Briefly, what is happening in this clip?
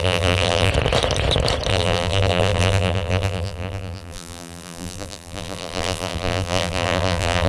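Hands rubbing and fluttering close to a pair of microphones.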